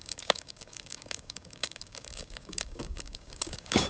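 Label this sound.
firewood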